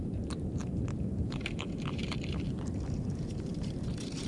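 Steady low rumble of wind on the camera microphone, with scattered small clicks and rustles as the fly rod, line and fish are handled.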